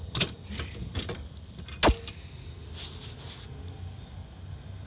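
Rear swing door of a refrigerated trailer being unlatched and opened: metal clicks from the lock-rod handle, one very loud metallic clank about two seconds in, then a brief scrape as the door swings. A steady low hum runs underneath.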